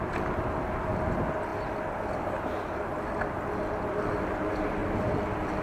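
Steady wind rushing over the microphone of a cyclist riding into a headwind, with a faint steady hum underneath.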